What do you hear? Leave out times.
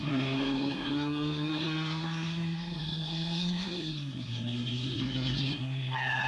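Racing car engine at speed.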